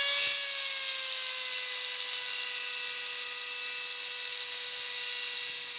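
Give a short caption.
Electric angle grinder with a cutting disc cutting into a metal motorcycle handlebar, its motor whining steadily over a gritty hiss of disc on metal.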